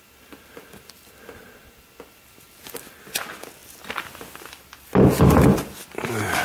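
Handling noises from the removed cast-iron hydraulic coupler block being set aside. There are faint taps, then a loud clunk and scrape about five seconds in, followed by softer rustling.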